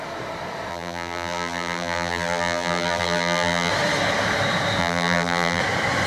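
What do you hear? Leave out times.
London Midland Class 350 Desiro electric multiple unit running past: rumble of wheels on the rails with steady whining tones.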